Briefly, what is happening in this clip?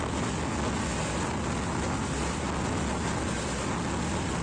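Dhol-tasha troupe playing together at full volume: many large barrel dhols and small tasha drums making a dense, unbroken wall of drumming.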